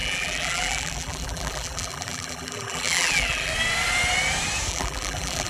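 Toyota Land Cruiser 100's 4.2-litre diesel running under load as the truck is pulled up a snowy bank on a line. Over it comes a high whine that rises in pitch near the start, then dips and climbs again about two and a half to three and a half seconds in.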